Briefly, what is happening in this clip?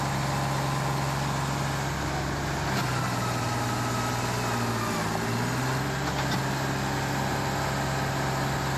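John Deere 5310 tractor's three-cylinder diesel engine running steadily, hitched to a heavily loaded sugarcane trailer.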